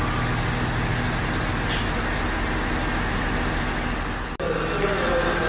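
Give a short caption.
Diesel railcar's engine idling with a steady low drone.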